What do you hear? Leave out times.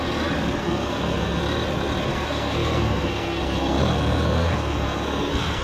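Small gasoline engine of a homemade radio-controlled go-kart running as the kart is driven slowly, its engine speed rising and falling now and then.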